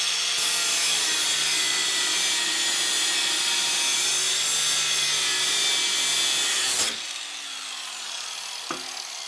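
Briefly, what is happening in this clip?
Angle grinder with an abrasive cut-off wheel cutting through a steel lawnmower blade at its mount, its motor pitch sagging under load.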